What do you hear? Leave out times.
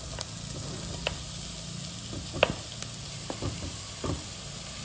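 Onion and spice masala sizzling softly in a nonstick pan as mashed boiled tapioca is spooned in, with scattered sharp clicks and knocks of the spoon against the pan.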